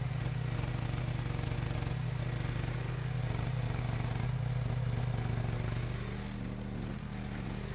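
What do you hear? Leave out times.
Diggit EM15 mini excavator's engine running.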